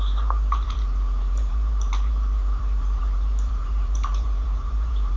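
Scattered faint clicks of a computer keyboard and mouse, about a dozen irregularly spaced, as lines of code are deleted. A steady low hum runs beneath them.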